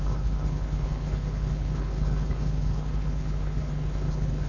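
Steady, loud electrical hum and buzz with a hiss over it, unchanging throughout: a noise fault of the old videotape soundtrack rather than any sound in a scene.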